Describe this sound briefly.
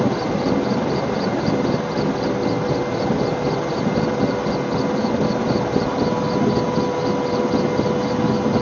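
Steady rotor and engine noise of an aircraft filming from above, with a fast, even high flutter and a few steady hum tones.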